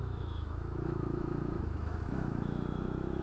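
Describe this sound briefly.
Bajaj Pulsar RS 200's single-cylinder engine accelerating hard.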